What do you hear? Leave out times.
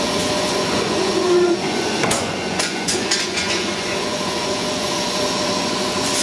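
Simco CSC-5160N CNC spring coiler running, forming steel wire into a coil spring, with a steady whine made of several held tones.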